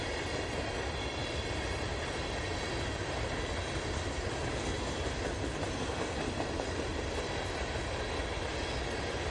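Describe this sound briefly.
Freight train of covered hopper cars rolling past: a steady, unbroken rolling noise of steel wheels on rail.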